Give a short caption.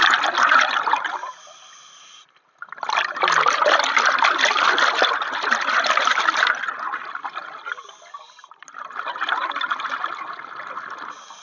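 A scuba diver breathing through a regulator underwater.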